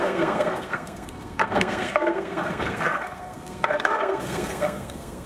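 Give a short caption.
A long metal ladle stirs and scrapes through sizzling beef curry in a large aluminium pot.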